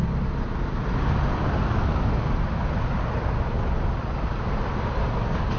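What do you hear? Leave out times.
City street traffic: cars and other vehicles running and passing on the road, a steady rumble of engines and tyres.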